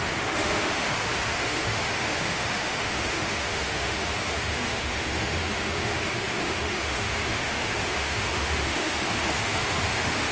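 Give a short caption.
Several toy electric trains running at once on metal track, an American Flyer S gauge train on a wooden trestle and O gauge trains below: a steady rumble of wheels and motors.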